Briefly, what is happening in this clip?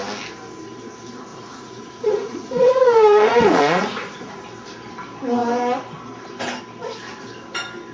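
An infant of almost a year letting out high-pitched, wavering squeals and blowing wet raspberries, in short separate bursts with pauses between; the longest squeal wobbles and slides down in pitch.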